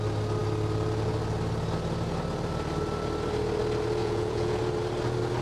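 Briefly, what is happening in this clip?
Dodge M37 truck's flathead straight-six engine pulling under hard acceleration, heard from inside the cab, its note slowly climbing.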